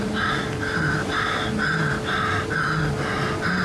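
A man panting in short, partly voiced breaths, about two a second, evenly spaced.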